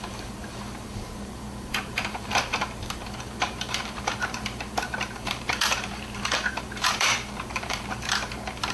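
Scattered light clicks and taps of hard plastic as a Matchbox Veritech toy is handled and screws are driven into its plastic body. The clicks start about one and a half seconds in and come irregularly, the loudest about six and a half seconds in.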